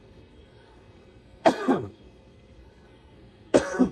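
A man coughing deliberately twice, about one and a half seconds in and again near the end. Each cough is a quick double hack that drops in pitch. These are the deep coughs of the proning maneuver, done to move secretions out of the lungs.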